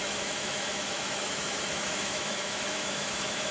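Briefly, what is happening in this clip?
Steady high whine and rush of an AH-64E Apache helicopter's gas turbine running on the ground.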